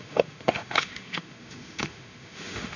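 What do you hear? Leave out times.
A metal spoon clicking and scraping against a steel plate and a plastic spice box as curd and salt are spooned onto raw chicken: a string of sharp clicks.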